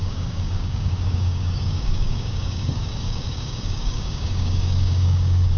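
Low hum of a ruby-throated hummingbird's wings as it hovers, swelling about two seconds in and again near the end. Under it runs a steady high insect chorus.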